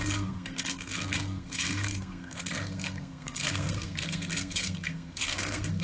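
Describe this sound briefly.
Small bamboo tabletop fountain running: water trickling faintly from a bamboo spout into a bamboo tube and dish, with a faint steady low hum underneath.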